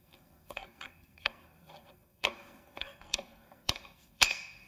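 A steel pry bar clinks and taps against the timing belt and sprockets of a 2.0 L turbo-diesel engine as the belt is levered off. It is a run of irregular metallic clicks, and the loudest one comes near the end with a short ring.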